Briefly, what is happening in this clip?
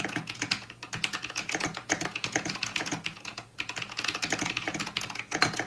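Fast, continuous typing on a Fusion60 custom mechanical keyboard with lubed Kailh Pro Berry switches and what appears to be a brass plate.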